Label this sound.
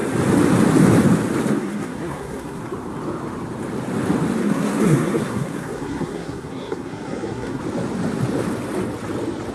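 surf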